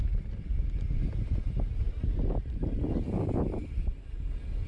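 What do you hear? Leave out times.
Downhill mountain bike running down a dirt trail: steady wind buffeting on the rider-worn camera's microphone over tyre noise and small rattles from the bike.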